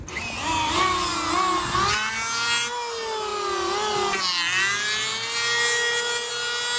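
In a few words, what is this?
power planer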